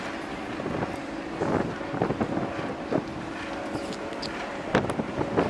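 Steady drone of a ferry's engines, with wind buffeting the microphone on the open deck. Scattered small clicks and one sharp knock about four and a half seconds in.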